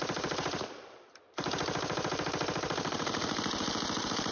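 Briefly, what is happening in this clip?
M249 SAW belt-fed light machine gun firing long full-auto bursts of 5.56 mm rounds, a rapid, even stream of shots.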